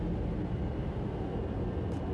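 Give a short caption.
John Deere 1070 tractor's diesel engine idling steadily, warmed up.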